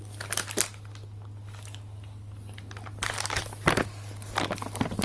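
Crinkling and rustling of a plastic snack wrapper being handled, thickening from a little after halfway, with a few clicks about half a second in and a steady low hum underneath.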